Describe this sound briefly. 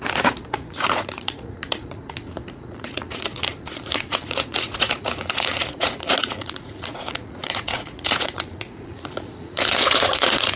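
Crinkling and crackling of a plastic blind bag being handled and pulled open by hand, in many short rustles.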